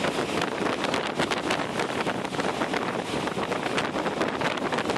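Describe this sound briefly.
A boat motor running steadily, with wind buffeting the microphone.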